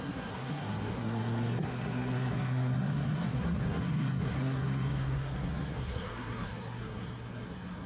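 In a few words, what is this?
reverse alarm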